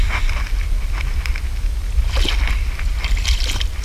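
Shallow river water splashing and sloshing as a hooked carp thrashes at the surface, in irregular bursts that grow busier in the second half, over a steady low rumble.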